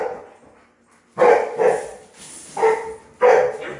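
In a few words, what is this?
dog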